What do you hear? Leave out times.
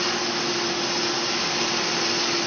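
Yihua 992DA hot air rework station blowing a steady rush of hot air through a narrow restrictor nozzle onto a circuit board, heating a component to desolder it, with a steady hum under the hiss.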